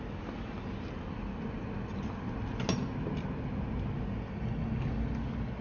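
Steady low rumble of background traffic, with one sharp click about three seconds in.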